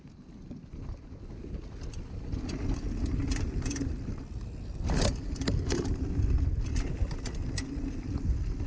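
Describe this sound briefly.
Mountain bike riding fast over a dirt forest trail: a low rumble of tyres and wind on the microphone, with frequent rattling clicks and knocks from the bike over bumps.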